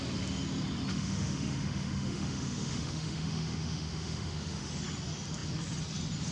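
Engine running steadily with an even low hum, like a motor vehicle idling.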